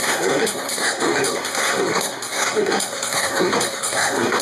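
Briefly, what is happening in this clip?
Old Superior stationary gas engine running at slow, steady speed.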